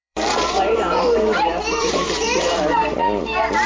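Several high-pitched children's voices chattering and exclaiming over one another, with no clear words. The sound starts abruptly about a third of a second in, over a steady low hum.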